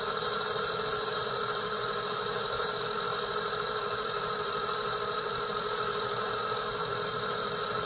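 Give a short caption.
Metal lathe running steadily under a cut with a negative-rake WNMG carbide insert, a constant machine whine of several steady tones over the spindle's running noise.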